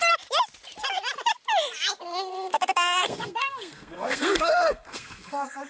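Young men's voices calling out and exclaiming without clear words, with one long high-pitched yell held for about a second near the middle.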